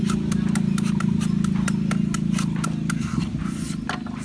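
Quick crisp clicks, about four a second, of a cleaver hacking into papaya flesh and a hand shredder scraping a peeled green papaya into strips. Under them runs a steady low hum that fades out about three seconds in.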